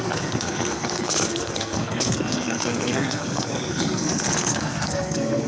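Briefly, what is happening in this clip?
Ride noise from an MTRides SKRT electric scooter rolling along sidewalk and pavement.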